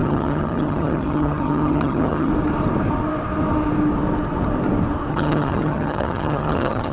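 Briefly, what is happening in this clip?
Raleigh Talus 29er mountain bike rolling along an asphalt trail: steady tyre and road noise with a faint hum held at one pitch.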